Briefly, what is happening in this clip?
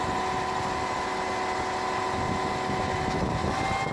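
Dump-trailer truck's engine running at raised revs to work the hydraulic hoist as the bed tips.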